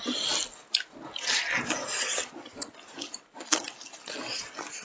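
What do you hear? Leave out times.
Close-up wet chewing and lip-smacking of people eating smoked pork and rice by hand, in irregular bursts with sharp clicks now and then.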